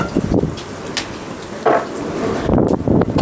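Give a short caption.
Wood fire crackling in an open brick mangal.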